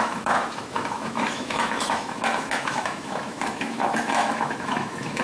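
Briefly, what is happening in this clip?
Puppy eating dry kibble from a stainless steel bowl: faint, irregular crunching and clinks of food against the metal bowl.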